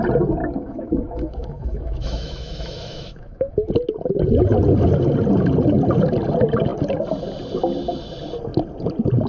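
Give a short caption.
Scuba diver breathing through a regulator underwater.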